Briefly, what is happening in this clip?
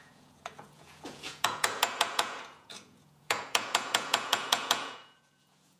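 Hammer tapping a screwdriver against a stuck circlip on a Land Rover Defender prop shaft's universal joint held in a bench vise, to work the circlip free.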